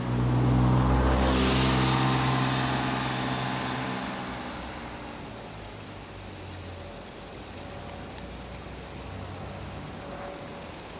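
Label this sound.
car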